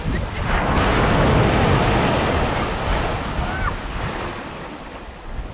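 Ocean surf breaking and washing up a sandy beach, swelling about half a second in and easing off toward the end, with wind buffeting the microphone.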